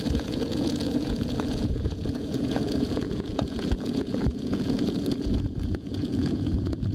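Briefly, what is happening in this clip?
Underwater recording: a boat engine drones steadily through the water, with gurgling and crackling water noise against the camera housing.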